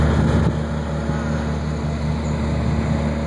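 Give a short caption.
A vehicle engine running steadily with a low, even hum.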